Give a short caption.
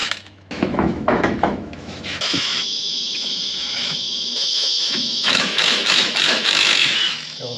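Impact wrench hammering in short bursts with metallic clanks.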